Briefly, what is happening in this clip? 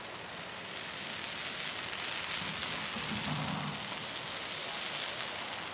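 Moong dal chilla batter sizzling on a hot skottle griddle over a gas burner.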